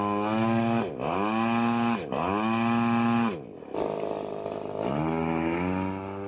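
A 20cc single-cylinder two-stroke petrol engine on an RC model plane runs on the ground at a steady idle. Twice its revs drop sharply and pick back up as the throttle is worked. Near the end it revs higher and the sound fades as the plane rolls away on its takeoff run.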